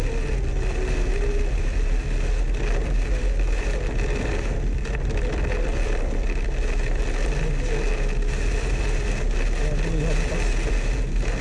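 Inside a Suzuki S-Presso's cabin driving in heavy rain: rain drumming on the roof and windshield over a steady low rumble of engine and tyres on the wet road.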